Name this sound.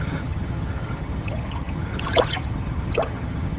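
fish splashing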